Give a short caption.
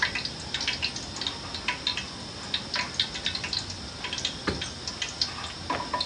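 Food frying in a lidded pot on a gas cooker: a steady sizzle dotted with many small, irregular crackles and pops.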